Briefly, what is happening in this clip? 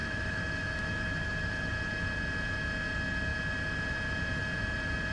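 Steady drone of an aircraft in flight: a constant low rumble with several unchanging high-pitched whines over it, with no change in pitch or level.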